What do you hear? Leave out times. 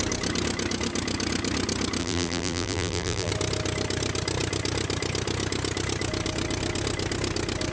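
Small battery-powered DC motor driving a homemade conveyor belt, running steadily with a mechanical rattle.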